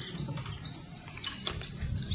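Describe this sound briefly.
Steady high-pitched buzz of insects, with faint short chirps and ticks scattered through it and a low rumble underneath.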